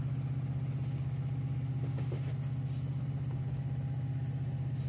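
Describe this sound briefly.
EMD two-stroke diesel locomotive engine heard from inside the cab, a loud steady drone.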